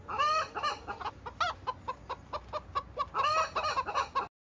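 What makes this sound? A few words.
chicken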